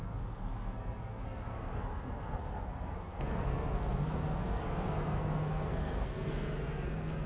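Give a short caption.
Ngong Ping 360 cable car gondola running: a steady low rumble and hum.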